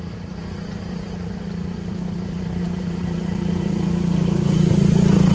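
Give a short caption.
Motor vehicles passing by several times, each one swelling in loudness and falling in pitch as it goes past.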